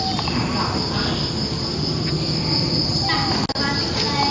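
Insects droning steadily on one high note, with short faint chirping calls over it.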